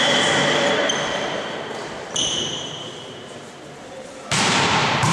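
Indoor volleyball play in a sports hall: the ball being hit, with players' voices and hall noise, and sudden loud sounds about two seconds in and again near the end.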